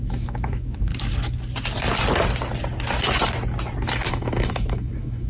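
A picture book's paper page being turned by hand: soft rustling and crinkling, with a few sharper crackles in the middle.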